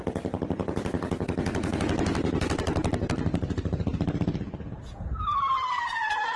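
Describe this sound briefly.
A firework rocket launching and climbing.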